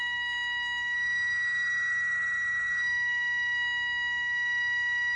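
Steady high-pitched test tone from a signal generator set to 600, played through the Grundig Trento valve radio's speaker over a light hiss, as the medium-wave oscillator coil is tuned to bring the 600 in on the dial. The tone gets slightly louder about a second in.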